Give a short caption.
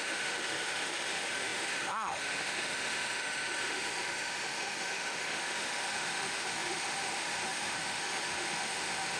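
Waring MegaMix 1.5-horsepower commercial blender running loud and steady as it blends frozen strawberries with juice into a daiquiri.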